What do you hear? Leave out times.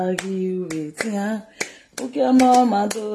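A woman singing unaccompanied in long held notes, keeping a steady beat with her hands.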